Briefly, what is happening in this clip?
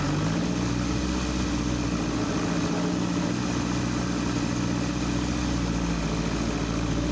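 Off-road car's engine running as it drives over a rough dirt track, its pitch rising and falling with the throttle.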